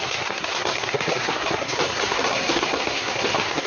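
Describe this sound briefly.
Firecrackers packed inside a burning Ravan effigy going off in a dense, continuous crackle of rapid bangs, with crowd voices underneath.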